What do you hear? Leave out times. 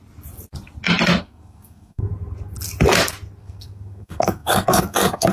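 Scissors cutting through a fur-covered animal hide.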